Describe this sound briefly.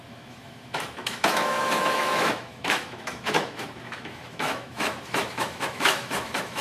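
Canon MAXIFY GX4020 inkjet printer printing a page.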